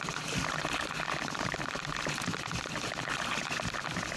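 Steady rain falling on open water and on the kayak, a dense patter of individual drop hits, with the kayak paddle dipping and splashing through the surface.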